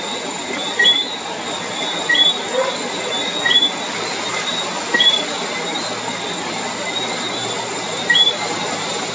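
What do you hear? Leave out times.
Johnstone's whistling frog calling.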